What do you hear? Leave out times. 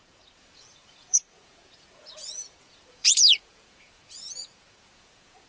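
European goldfinch calling from a decoy cage: short, sharp, high chirps and twitters in scattered groups.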